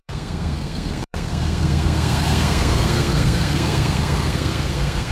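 Road traffic passing, mostly motorbikes: a steady low engine and tyre rumble that swells about one and a half seconds in and then holds. The sound cuts out twice briefly near the start.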